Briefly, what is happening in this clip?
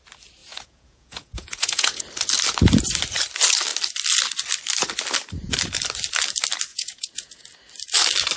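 Foil hockey card pack being torn open and crinkled by hand: a long run of crackling rips and crinkles.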